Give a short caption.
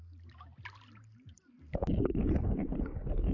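Light splashing and trickling of shallow water around a released catfish.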